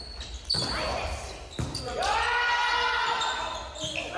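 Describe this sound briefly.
Volleyball rally in a reverberant gym: sharp slaps of the ball being bumped, set and hit, shoes squeaking on the wooden floor, and players calling out.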